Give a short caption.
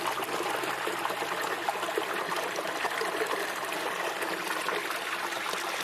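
Water pouring down a newly built stone garden waterfall and splashing into the pond, a steady rushing and bubbling.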